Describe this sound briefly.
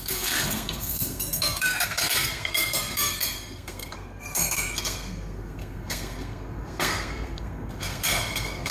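Metal spoon and fork clinking and scraping against ceramic plates and bowls as rice and food are served onto a plate, with many short, sharp clinks.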